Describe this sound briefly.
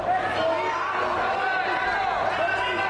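Many voices shouting over one another around a kickboxing ring, with a few sharp smacks of strikes landing.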